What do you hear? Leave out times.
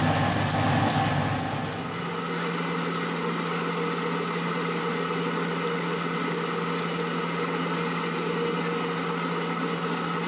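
Commercial dough mixer running with a steady electric-motor hum as its hook kneads a bowl of wet baguette dough.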